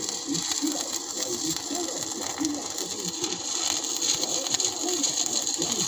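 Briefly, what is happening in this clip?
Electric arc welding: the welding arc crackling and sizzling steadily, with one brief break in the arc late on.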